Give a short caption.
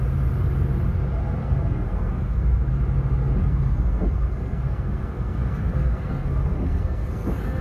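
Steady low rumble and hum of a Metrolink commuter train running along the tracks, heard from inside the passenger car.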